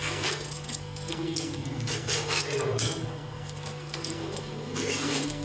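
Metal vegetable peeler scraping strips of skin off an eggplant: a run of short, irregular scraping strokes and small metal clicks.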